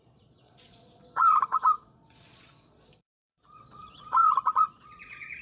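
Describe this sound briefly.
Caged decoy zebra dove (perkutut) calling.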